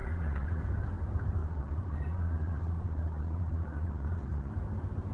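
Steady low rumbling background noise with a faint hiss above it, even throughout, with no distinct knocks or voices.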